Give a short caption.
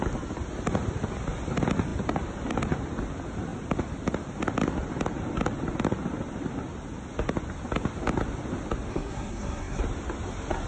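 Fireworks display: aerial shells bursting in a rapid, irregular barrage of bangs and crackles, with no pause.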